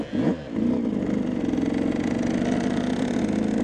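Yamaha YZ125 two-stroke motocross engine, revved in quick blips for about the first second, then pulling steadily at high revs as the bike rides off.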